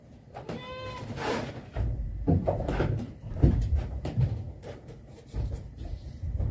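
A short high-pitched cry about half a second in. Then a run of uneven knocks, thumps and rattles from hands working at a wall-mounted solar charge controller and breaker box.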